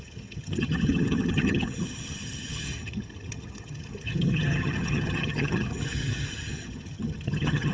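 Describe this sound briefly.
Scuba diver breathing through a regulator underwater: a hiss on each inhale.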